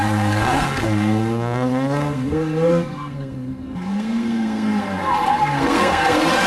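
Rally car engine revving hard as it approaches, the pitch climbing through the gears. It lifts off with a sharp drop about three seconds in, goes quieter for about a second, then climbs again.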